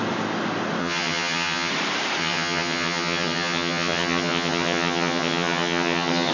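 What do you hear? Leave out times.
Steady, even background hiss with no distinct sound source.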